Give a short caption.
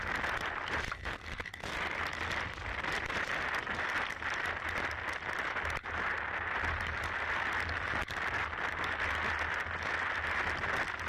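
Steady rain pattering, a dense crackling hiss with a low rumble underneath.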